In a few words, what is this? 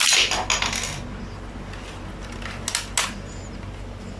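toy gun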